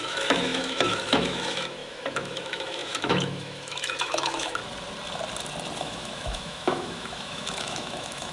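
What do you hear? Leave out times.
Intermittent splashing and running water, broken up by small clicks and a few louder knocks.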